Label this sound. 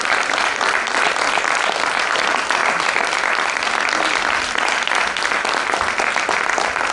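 applause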